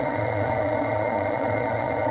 Quai Saint-Pierre, Toulouse, France - hydroelectric power station
The EDF Bazacle Complex, hydroelectric power station
Vibration Pickup C411 PP AKG on the turbine
Zoom H4n
France métropolitaine, France, 29 May 2021, 13:00